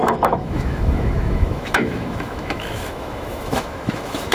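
Metal clanks and clicks of a 105 mm howitzer's breech being loaded by hand, as the round and cartridge case are pushed in. A cluster of knocks comes at the start, a single one about two seconds in and another cluster near the end, over a low rumble.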